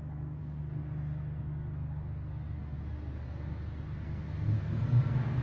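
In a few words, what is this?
machine hum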